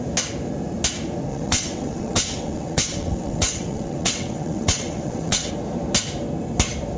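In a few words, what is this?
hammer and anvil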